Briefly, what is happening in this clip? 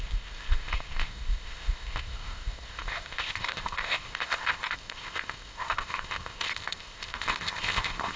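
Mountain bike rattling and clattering over a rough, rocky dirt trail.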